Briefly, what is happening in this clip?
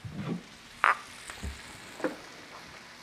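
Thick steaks frying faintly in a pan, propped on their fat edge so the fat renders, with a few short clicks and knocks of kitchenware being handled.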